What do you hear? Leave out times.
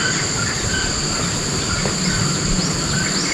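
Forest insects.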